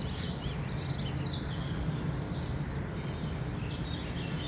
Birds heard include wren (loudest) chiffchaff and chaffinch.